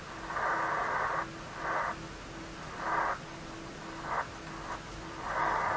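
Tecsun PL-368 shortwave receiver in SSB mode on the 20-metre band giving out band noise and static through its speaker, the hiss cutting out and back in several times as the frequency is tuned, then holding steady near the end. Under it a low tone pulses about twice a second, the local interference (QRM) that plagues reception at this spot.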